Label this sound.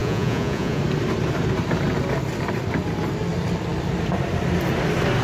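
road traffic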